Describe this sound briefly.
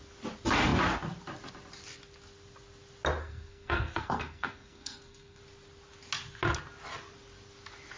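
Clear plastic wrapping rustling and crinkling as a circular saw is pulled out of its cardboard box.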